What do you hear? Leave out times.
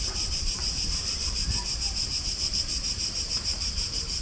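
Chorus of insects in the park trees: a steady, high, finely pulsing buzz, with a low rumble underneath.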